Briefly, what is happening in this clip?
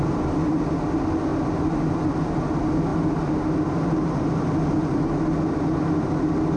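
Steady in-flight noise of a jet aircraft heard from inside its cockpit.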